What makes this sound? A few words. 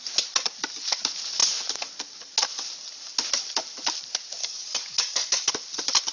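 wooden dummy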